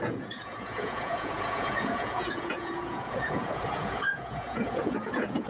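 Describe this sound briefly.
Caterpillar D8T crawler bulldozer's diesel engine running under load as the dozer crawls down off a lowbed trailer's ramp, with a few sharp metallic clanks.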